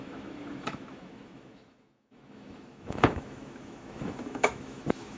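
Screwdriver fastening a plastic lamp holder onto a plastic junction box: low scraping at first, then a few sharp clicks and knocks of plastic, the loudest about three seconds in. The sound drops out briefly near the middle.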